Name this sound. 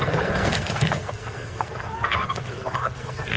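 chickens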